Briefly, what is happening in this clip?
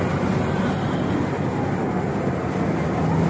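Engines of military trucks and street traffic running as they drive past.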